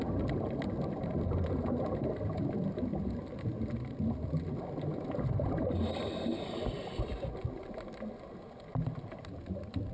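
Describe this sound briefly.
Underwater sound picked up by a diving camera: an uneven low rumble and gurgle of water moving in strong surge, swelling and fading.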